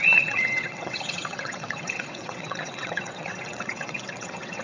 Chilcompton, Radstock, Somerset, UK - Woodland birdsong
Sound of small stream with woodland birds. Sony PCM-D50
2 May 2016